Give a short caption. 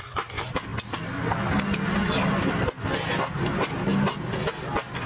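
Close-miked chewing of a sesame-coated food.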